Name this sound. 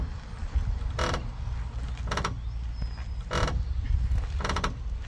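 swing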